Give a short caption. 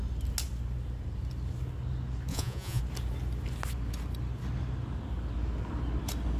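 Steady low rumble with scattered clicks and rustling as the phone is handled close against clothing.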